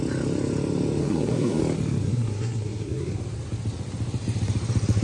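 A motor vehicle engine running close by with a steady low hum, growing louder near the end.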